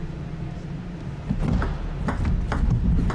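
Table tennis ball clicking off rackets and the table in a doubles rally: a quick run of sharp clicks starting about one and a half seconds in, over a quiet hall.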